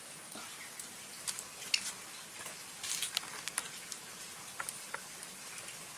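Open wood fire crackling: scattered sharp snaps and pops over a steady hiss, the loudest snap about one and a half seconds in and a quick run of them around two and a half to three and a half seconds in.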